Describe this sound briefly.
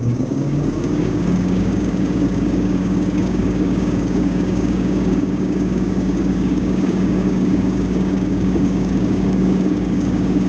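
Mahindra compact tractor's diesel engine running steadily at working speed while its brush hog cuts tall grass.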